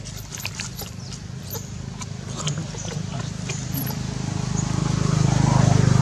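Dry leaves crackling in short clicks as the macaques shift on the leaf litter, over a steady low hum that swells about five seconds in.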